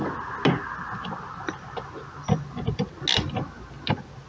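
A hand socket ratchet clicking irregularly as the bolts of a car's A/C expansion valve are tightened, with a few louder clicks near the start and about three seconds in.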